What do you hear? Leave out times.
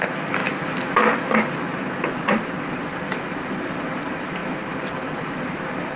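A deck of tarot cards being shuffled by hand.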